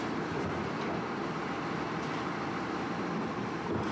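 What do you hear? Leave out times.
Front-loader garbage truck's diesel engine running steadily.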